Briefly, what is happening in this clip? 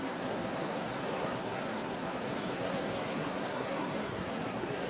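Ocean surf breaking and washing up a flat sandy beach.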